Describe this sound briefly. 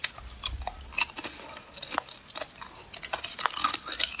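Hard clear ice being bitten and chewed, a continuous run of crisp cracking crunches.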